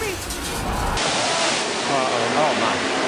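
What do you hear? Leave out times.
Race car engines with tyre skidding.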